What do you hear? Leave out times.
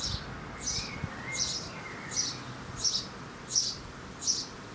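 House sparrow chirping.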